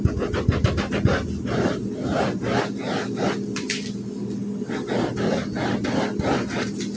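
Paintbrush scratching across canvas in a quick, irregular series of short strokes as oil paint is laid on, close to the microphone, over a faint steady hum.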